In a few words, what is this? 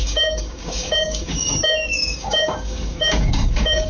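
patient monitor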